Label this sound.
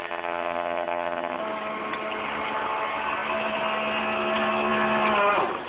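RC boat motor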